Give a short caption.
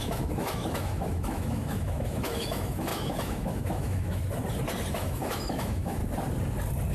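A stainless-steel New York City subway train arriving and rolling past close by on elevated track: a heavy steady rumble with the wheels clacking over the rails.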